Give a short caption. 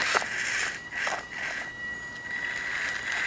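Toy-grade 1/24-scale RC 4x4 crawler (GP Toys S609 Rider 5) climbing a dry dirt mound: its small electric drivetrain whines, rising and falling with throttle.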